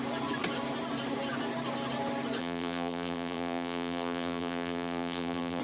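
Small scissors snipping through paper, with one sharp snip about half a second in and fainter cuts after it, over a steady background hum.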